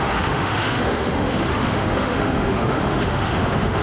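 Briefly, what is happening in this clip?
Two Class 37 diesel locomotives working hard under power, their English Electric V12 engines giving a loud, steady thrash as heard from a carriage window behind them, mixed with wheel and rail noise.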